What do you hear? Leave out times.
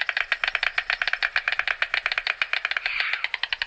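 White stork clattering its bill.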